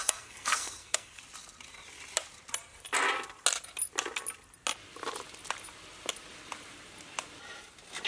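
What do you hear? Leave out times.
A knife chopping vegetables on a steel plate, its blade clicking and tapping against the metal many times.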